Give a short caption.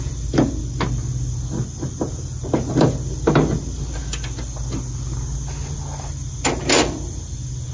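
Scattered knocks, clanks and clicks of hand tools and metal parts being handled during truck cab suspension work, over a steady low hum.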